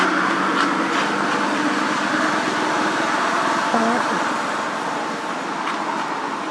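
Steady outdoor background noise, with a faint click about a second in and a faint short gliding call about four seconds in.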